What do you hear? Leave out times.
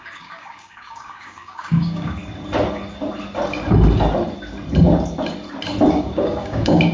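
Siemens front-loading washing machine in its wash cycle: the drum motor hums as the drum tumbles wet laundry with sloshing and splashing.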